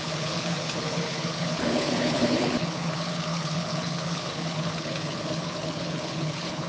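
Steady machine hum and hiss, with a louder rush of noise for about a second, one and a half seconds in.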